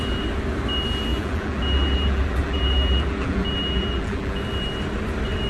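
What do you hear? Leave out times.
Heavy-haul truck and multi-axle modular trailer rolling slowly past with a steady low engine rumble.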